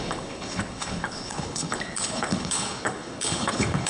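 Table tennis rally: the celluloid-type ball clicking sharply off the rackets and table in an irregular quick series, a few hits a second.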